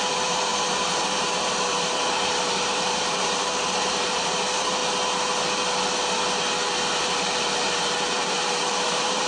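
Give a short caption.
Hoover Power Max carpet cleaner's suction motor running steadily, with a high steady whine, as its clear hand extraction tool is drawn over a rug pulling out water and dirt.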